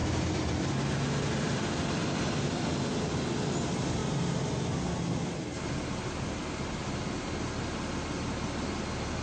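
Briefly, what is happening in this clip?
Bharat Benz bus's diesel engine droning steadily, heard from inside the cabin.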